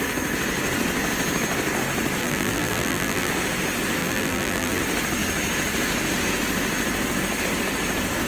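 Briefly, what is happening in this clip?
Airbus/Eurocopter AS350 Écureuil helicopter running on the ground during start-up, its single turboshaft engine and turning main and tail rotors giving a steady, even noise with a thin high whine.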